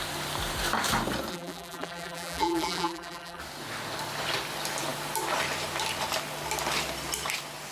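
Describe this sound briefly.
Chana dal pakoda deep-frying in hot oil in a stainless steel pan, sizzling steadily, with repeated clinks and scrapes of a wire-mesh skimmer against the pan as the fried pieces are lifted out and drained.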